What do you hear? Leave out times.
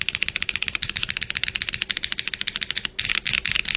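Fast typing on a Zoom65 V2 mechanical keyboard with a polycarbonate plate and no foam: a quick, uneven run of key clacks from Akko switches, with brief pauses where the switch under test changes. The stock Snow Blue Grey switches come first, smooth but with noticeable spring ping, and stock Cream Yellow switches follow, which are higher pitched and slightly thinner.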